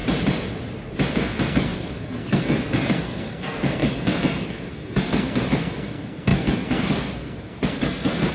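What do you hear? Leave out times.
Wheels of a freight train's loaded oil tank wagons clattering over rail joints as the wagons roll past.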